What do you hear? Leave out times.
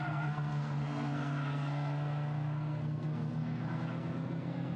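Nissan S15 Silvia's engine being driven hard around a short circuit. The note holds mostly steady.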